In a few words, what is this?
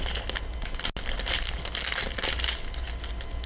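plastic bag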